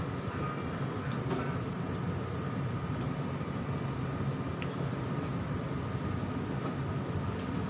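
Battered eggplant stems deep-frying in a wok of hot oil: a steady sizzle and bubble that does not let up, with a few small crackles.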